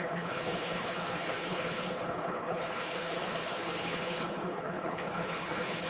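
Steady hum and hiss of the HP 7970E 9-track tape drive running with its reels turning slowly, carrying a few steady tones. A faint click comes just after the start, and the hiss dips twice.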